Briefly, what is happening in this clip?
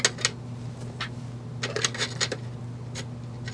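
EPROM chips clicking and tapping as they are set down one by one into the drawer of a UV EPROM eraser: a few scattered clusters of small sharp clicks over a faint steady hum.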